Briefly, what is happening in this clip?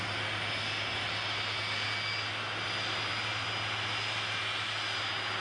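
Jet airliner engines running at a steady pitch: an even rush of noise over a low hum, with several fixed high whining tones and no rise or fall.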